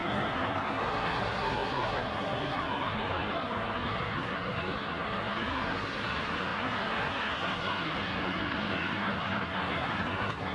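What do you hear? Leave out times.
Boeing 787-8 airliner's Rolls-Royce Trent 1000 jet engines running at low taxi power as it taxis and turns onto the runway: a steady jet hiss.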